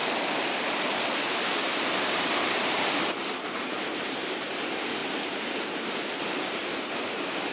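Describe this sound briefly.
Hebden Water in spate after rain: fast white water rushing, a loud, steady, even noise.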